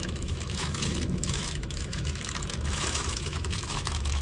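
Clear plastic bag crinkling and rustling as hands handle and unwrap a small part packed in it, with fine crackles throughout.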